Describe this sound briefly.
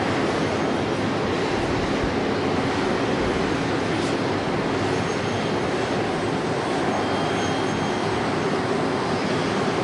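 Boeing 737-500's CFM56 turbofan engines idling steadily, a continuous jet hum and hiss with no change in pitch.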